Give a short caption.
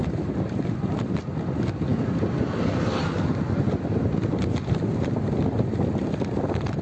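Wind buffeting the phone's microphone as it moves along a street.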